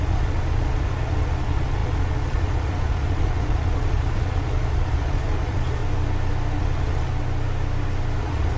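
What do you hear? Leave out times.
A steady low hum with a faint higher tone and an even hiss over it, unchanging, like a fan or an appliance running in a small room.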